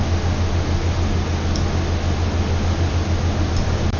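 Two faint computer mouse clicks about two seconds apart, over a steady low electrical hum.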